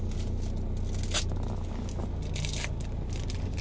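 Foil Pokémon card booster pack being torn open and crinkled by hand, with one sharp rip about one and a half seconds in and more crinkling near the end, over a steady low car-cabin hum.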